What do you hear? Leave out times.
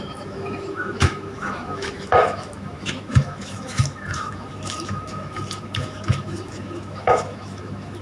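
Plastic spatula scooping minced pork filling and tapping and scraping it onto a wrapper on a ceramic plate: scattered soft taps, with three louder knocks.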